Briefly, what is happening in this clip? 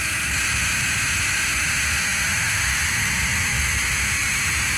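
Droning noise score: a steady wash of hiss and low rumble.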